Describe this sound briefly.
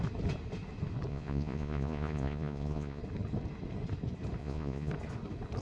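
Express passenger train running at speed, heard from an open coach door: steady rumble and rattle of the wheels on the track, with wind buffeting the microphone.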